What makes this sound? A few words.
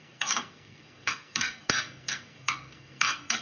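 spoon and pan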